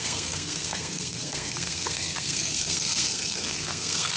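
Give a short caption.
Beef steaks sizzling as they sear in their fat on a flat steel teppanyaki griddle.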